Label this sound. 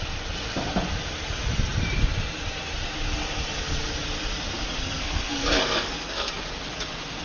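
shovel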